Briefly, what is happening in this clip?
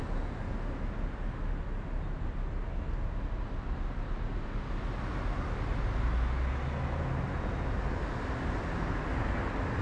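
Steady road noise of a car driving in city traffic: a continuous low rumble of tyres and engine with a hiss of passing traffic.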